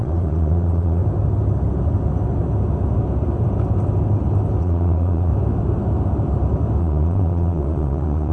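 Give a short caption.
Cabin noise of a propeller aircraft in flight: a loud, steady engine and propeller drone with a strong low hum.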